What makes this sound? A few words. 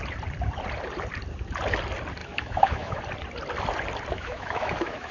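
wading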